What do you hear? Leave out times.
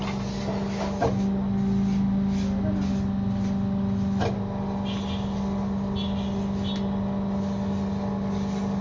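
Electric motor driving the hydraulic pump of a fly ash brick press, running with a steady hum.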